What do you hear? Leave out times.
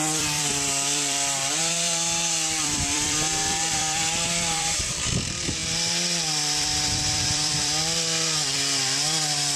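Gas chainsaw cutting through a pepper tree trunk. The engine runs at high revs.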